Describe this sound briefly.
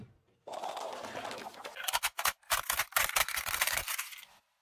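Car tyre crushing a plastic toy train.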